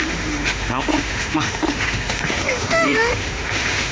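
Macaques calling: a string of short high squeaks and chirps, then a longer wavering squeal about three seconds in.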